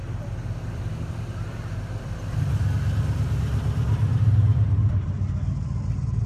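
A car engine idling steadily, growing louder about two and a half seconds in and easing back near the end.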